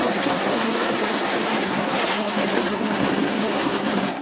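Commercial bread slicer running, its rows of saw blades cutting through a crusty loaf as it is pushed in by hand: a loud, steady mechanical buzz with a low hum, which drops off sharply near the end.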